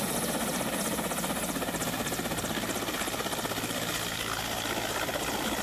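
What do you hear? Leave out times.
Mil Mi-17-type twin-turbine transport helicopter running close by, a steady rapid rotor beat over turbine noise as it flies low and comes in to land.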